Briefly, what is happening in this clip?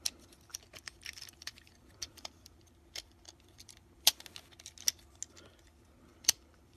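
Irregular plastic clicks and snaps of a Transformers War for Cybertron Siege Chromia action figure being transformed by hand, its parts clicking and rattling as they are moved.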